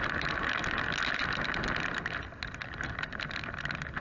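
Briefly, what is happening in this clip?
Riding noise of a motorcycle in rain, heard through an action camera mounted on the bike: rushing wind with a dense patter of raindrops on the camera.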